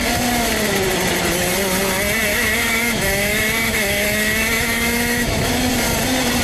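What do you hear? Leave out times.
Two-stroke TM kart engine heard on board at race speed, its note dropping several times as the kart slows for the bends and climbing again as it accelerates out of them.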